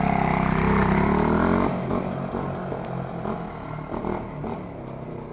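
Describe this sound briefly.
Honda Monkey minibike's small single-cylinder four-stroke engine running through its exhaust, revving up and down as it rides around and past, pitch rising and falling with each pass.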